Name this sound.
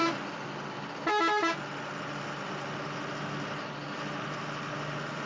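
vehicle horn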